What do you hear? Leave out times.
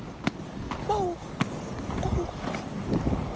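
Roller skate wheels rolling along a paved path: a rough, steady rumble with a few knocks and clicks, while wind buffets the phone's microphone.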